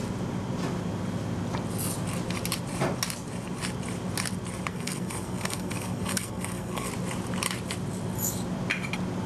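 Pepper mill grinding black pepper over a salad bowl: a run of quick dry clicks and crackles that starts about one and a half seconds in and stops shortly before the end. Under it there is a steady low hum.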